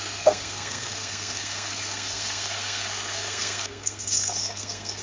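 Vermicelli and vegetables sizzling softly and steadily in a hot oiled kadhai. About four seconds in, the sound changes abruptly to scattered crackles and pops as the water just added to the hot pan starts to bubble.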